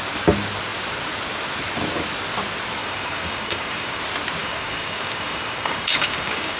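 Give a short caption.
Light, sharp taps of a knife blade on bamboo.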